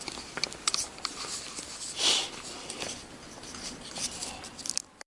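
Handling noise from a handheld camera: scattered small clicks and knocks, with one short breathy hiss about two seconds in.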